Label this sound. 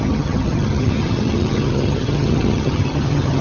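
truck engine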